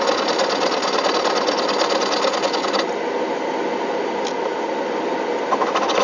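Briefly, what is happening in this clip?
Jeweller's saw cutting brass wire on a wooden bench pin.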